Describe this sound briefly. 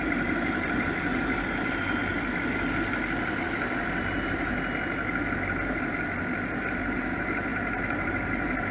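Offshore powerboat engines idling steadily, an even hum that holds without revving.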